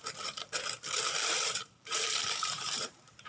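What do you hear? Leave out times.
Clear plastic piping bag rustling in three bursts as it is handled.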